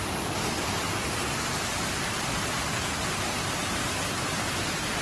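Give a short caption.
Mountain waterfall.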